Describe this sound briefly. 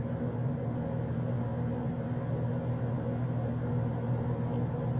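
Steady low electrical or machine hum, unbroken and unchanging, with no speech.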